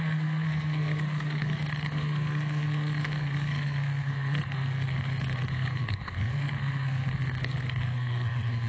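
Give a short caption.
BMW S1000RR inline-four engine running at part throttle on track, its pitch falling slowly as the revs drop, with wind noise rushing past.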